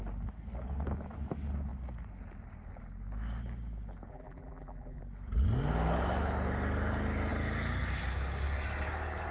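Hummer H2's V8 engine rumbling at low speed, then about five seconds in revving up sharply and holding high revs as the truck accelerates away through deep snow, with a rushing hiss of tyres throwing snow.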